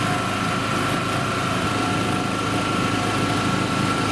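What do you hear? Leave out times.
Power drill driving screws to fix steel brackets to a timber post, over the steady run of a small generator.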